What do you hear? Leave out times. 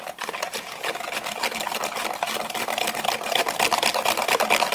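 Wire whisk beating eggs and sugar by hand in a bowl.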